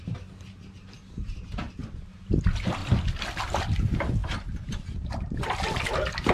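A whitefish splashing and thrashing in the water of an ice-fishing hole as it is pulled up and grabbed by hand. The splashing starts about two seconds in and gets busier toward the end.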